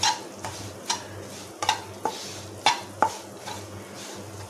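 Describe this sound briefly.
A wooden spatula stirring dry date powder roasting in ghee in a nonstick pan, scraping the pan in repeated strokes.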